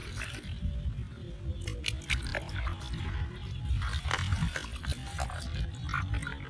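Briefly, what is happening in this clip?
Hands splashing and rummaging through live crabs in a plastic bucket of muddy water, with many short clicks and crunches.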